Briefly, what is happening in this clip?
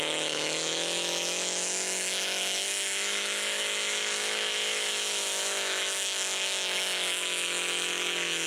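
Modified garden tractor's engine running at high revs under load as it pulls a stoneboat sled.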